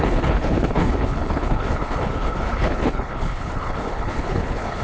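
Motorcycle riding at road speed, with wind rushing over a microphone inside the rider's helmet and the engine running steadily underneath.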